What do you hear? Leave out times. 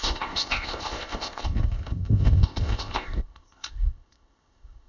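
Dense rattling clatter from getting a charcoal grill going, such as handling charcoal and the grill.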